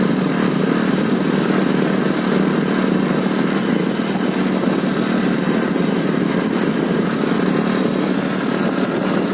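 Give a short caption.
Motorcycle engine running steadily while riding along a rough dirt road, mixed with wind and road noise on the handlebar-mounted microphone.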